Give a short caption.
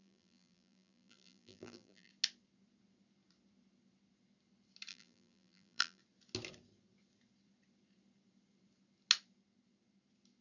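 A bar of dry soap being cut with a utility knife blade: irregular sharp crackles and snaps as pieces crack off, about a dozen over the stretch, with quiet between them.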